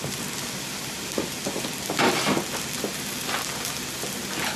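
Carrot galette frying in oil in a cast-iron skillet: a steady sizzle, with a few light knocks, the loudest about two seconds in.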